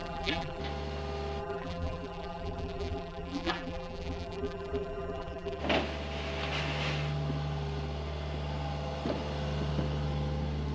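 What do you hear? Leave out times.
Diesel excavator running steadily with a whine over the engine drone, while it works the sand with scattered knocks and clanks.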